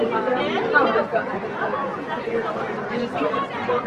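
A steady hubbub of many people talking at once, overlapping voices with no single clear speaker.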